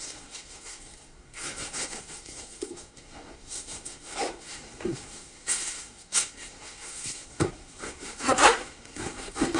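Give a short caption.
Kitchen knife cutting and scraping through raw beef on a wooden cutting board, trimming the meat in uneven strokes, with a few sharp knocks of the blade against the board.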